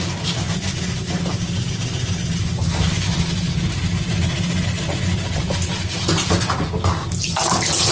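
Wet scrubbing and wiping on a soapy chrome shower valve trim plate, with water splashing. A louder rush of water comes about seven and a half seconds in, over a steady low hum.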